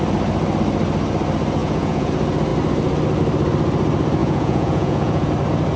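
Richpeace multi-head computerized embroidery machines stitching, with a steady mechanical clatter of the needle heads in a fast, even rhythm.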